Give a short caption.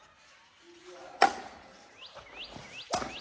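Badminton rackets hitting a shuttlecock back and forth in a rally.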